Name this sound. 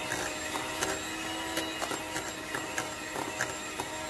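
hand mixer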